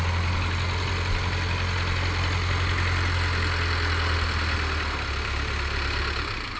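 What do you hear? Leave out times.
The small ferry boat's open inboard car-type engine running with a steady low hum.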